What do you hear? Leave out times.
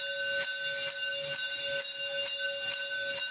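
Molli narrow-gauge steam tank locomotive 99 331 running slowly around its train: a steady high whine and hiss.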